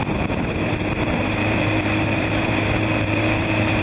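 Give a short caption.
Wind buffeting the microphone over a motorboat engine running at a steady speed.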